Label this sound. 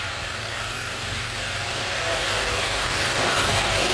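truck engine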